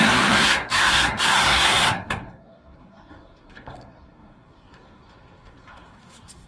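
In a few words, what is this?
power tool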